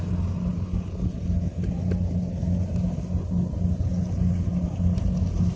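Engine of a Chinese-made rice combine harvester running steadily while it cuts rice: a low, even drone.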